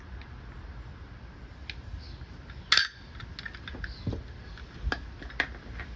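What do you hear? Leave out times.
Ratcheting PVC pipe cutter clicking irregularly as it is handled and its jaws are closed onto a PVC pipe.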